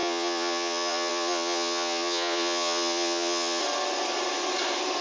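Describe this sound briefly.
KuMoYa 145 electric service cars moving off at walking pace.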